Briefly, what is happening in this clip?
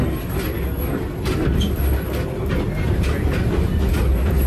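Narrow-gauge train cars rolling along the track, heard from an open passenger car: a steady low rumble with knocks and clatter.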